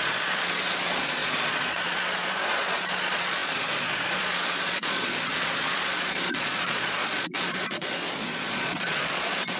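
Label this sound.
vacuum cleaner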